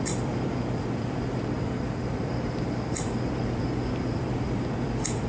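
Three short, sharp clicks, spaced about three and then two seconds apart, from taps on a Sony Xperia Go smartphone's touchscreen, heard over a faint steady hiss.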